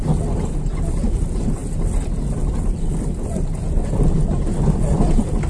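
Steady road noise heard from inside a slowly moving vehicle: engine and tyres rumbling over a street of interlocking concrete paving blocks, with some wind buffeting the microphone.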